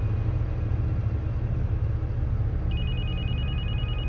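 A steady low rumble, joined about three seconds in by a telephone ringing with a fast, trilling two-note tone.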